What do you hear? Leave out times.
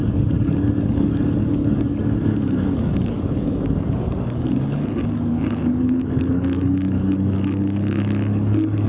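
Jet ski engine running at cruising speed with a rush of wind and water spray.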